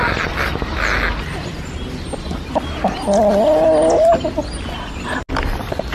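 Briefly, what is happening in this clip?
Free-range chickens and roosters clucking close by as they crowd around to be fed.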